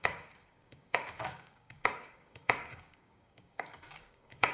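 Kitchen knife chopping almonds on a wooden chopping board: sharp knocks of the blade on the board, about one a second.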